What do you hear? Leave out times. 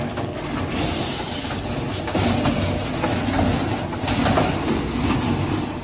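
A 15 kg top-loading washing machine spinning its drum of laundry up to speed.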